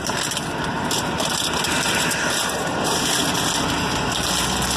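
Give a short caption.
Irregular close crackling and crunching from a paper food bag being handled and crispy hash browns being chewed, over a steady low rumble.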